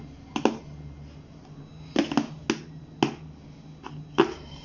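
A spoon knocking and scraping against a plastic food box while stirring thick whipped cream: about seven short, sharp clicks at uneven intervals.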